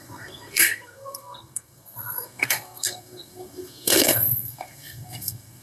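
Sharp clicks and clinks of small metal parts and a tool as the recoil starter pawl of a Stihl FS250 brush cutter is worked into another slot, with a louder clatter about four seconds in.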